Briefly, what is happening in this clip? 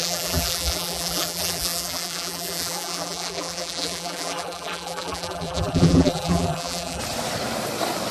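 Garden hose spraying a steady stream of water, a continuous hiss.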